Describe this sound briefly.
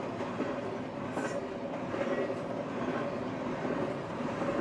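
Double-stack intermodal freight train of container well cars passing close by: continuous wheel-on-rail noise with a steady hum and scattered sharp clicks.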